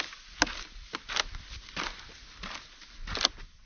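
A hiker's footsteps on an icy, rocky trail: a series of sharp, irregular clicks and knocks, with two louder strikes, one early and one near the end.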